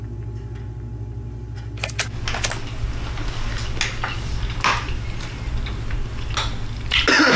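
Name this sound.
spoon and bowl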